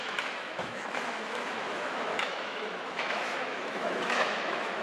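Ice hockey play in an arena: several sharp clacks of sticks and puck, some against the boards, over a steady din of the rink and spectators' chatter.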